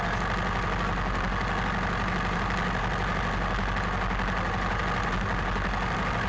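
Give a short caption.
Motorbike engine idling close by, loud and steady, with no change in speed.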